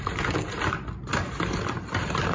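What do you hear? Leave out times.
Paper takeout bag crinkling and rustling as it is handled and set down on a doormat, a run of many quick, irregular crackles.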